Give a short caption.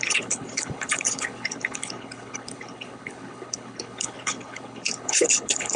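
Close-up eating sounds of instant cup noodles.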